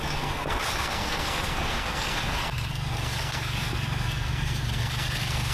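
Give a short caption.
Rustling of a woven plastic sack and footsteps among corn plants, with scattered clicks and knocks.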